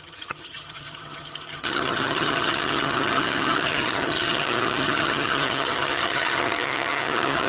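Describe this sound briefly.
Mountain bike descending fast over loose scree and gravel: tyres crunching, stones clattering and the bike rattling, under wind rushing over the camera microphone.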